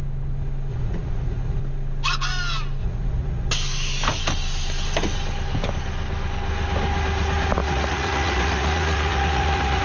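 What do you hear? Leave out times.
Diesel engine of a front-lift waste truck running.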